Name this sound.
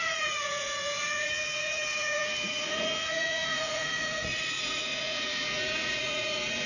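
wood trimmer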